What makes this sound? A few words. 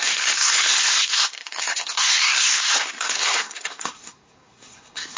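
balloon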